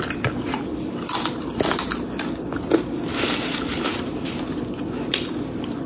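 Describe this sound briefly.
Close-miked mouth chewing a mouthful of taco, with irregular crisp crunches and wet clicks.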